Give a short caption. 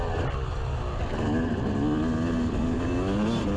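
Yamaha YZ250 two-stroke dirt bike engine running hard on a motocross track, its revs rising and dropping repeatedly, over a heavy low rumble.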